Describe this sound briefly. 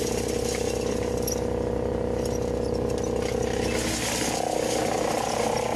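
Farmi CH27 PTO wood chipper, driven by a FiatAgri 115-90 tractor, running steadily under load as its feed roller pulls in brushy branches to be chipped. The engine and rotor drone carries on without a break and grows a little louder.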